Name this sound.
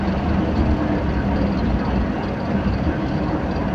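car engine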